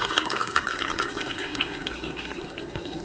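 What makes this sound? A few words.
running water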